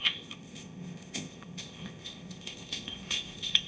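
A metal bottle opener clicking and scraping against the crown cap of a glass beer bottle in fumbling attempts to pry it off; the cap does not come free yet. A sharp click about a quarter second in is the loudest, with another near a second and a half and a quick run of clicks near the end.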